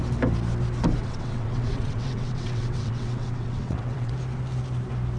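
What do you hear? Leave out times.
A shop rag rubbing and buffing a hazy plastic headlight lens by hand.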